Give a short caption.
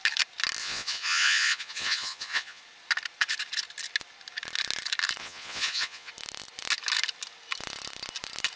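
A small hammer tapping small nails into plywood: quick, light, repeated taps and clicks, many in close succession, with short pauses between runs.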